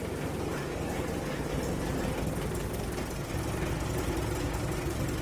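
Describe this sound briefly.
1947 Minneapolis Moline R tractor's four-cylinder gasoline engine running steadily at idle, soon after start-up.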